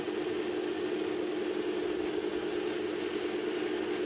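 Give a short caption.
1/16-scale radio-controlled tanks driving along a gravel road.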